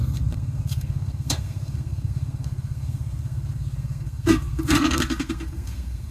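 A low, steady rumble with a rapid even pulse, like an engine idling nearby, with a few sharp snaps of dry twigs being broken by hand, the loudest about four and a half seconds in.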